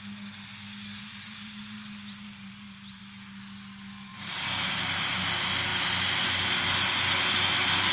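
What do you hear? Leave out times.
Fendt 826 Vario tractor's six-cylinder diesel running steadily under load while its Kuhn FC 9530D triple disc mower cuts grass with a strong hiss from the spinning mower discs.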